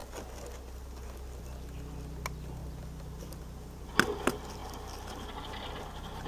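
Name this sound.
truck engine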